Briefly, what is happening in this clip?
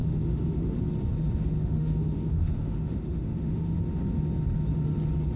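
Airbus A319 cabin noise while taxiing: a steady drone of the jet engines at low thrust, with a steady low hum and a fainter high tone over it.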